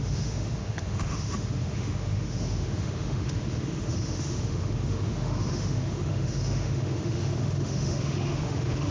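Outdoor ambience: a steady low rumble with short, high chirps repeating about once a second and a few faint clicks.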